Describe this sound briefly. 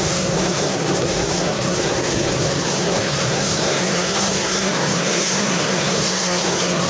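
Jet ski engine running steadily at an even cruising speed, a constant drone, with the rush of water and wind on the microphone.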